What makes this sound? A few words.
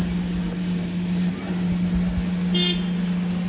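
insects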